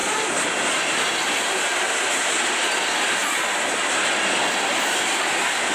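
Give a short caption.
Loaded coal unit train's steel hopper cars rolling past at close range: a steady rumble and rattle of wheels on the rails.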